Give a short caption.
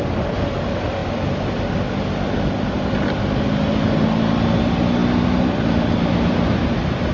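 Steady running noise of a moving vehicle.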